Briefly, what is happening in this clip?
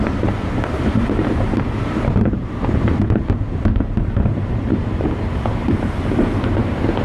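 New Year's fireworks going off continuously: aerial shells bursting and crackling in a steady low rumble, with frequent sharp louder cracks.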